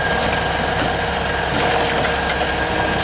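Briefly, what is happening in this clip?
Air-cooled three-cylinder Deutz diesel of an old Atlas 1300 excavator running steadily as the machine works a car wreck.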